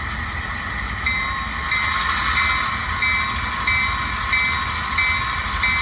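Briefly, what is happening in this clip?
Tiny speaker of the DCC sound decoder in an N scale BNSF diesel locomotive model. A steady engine hum plays.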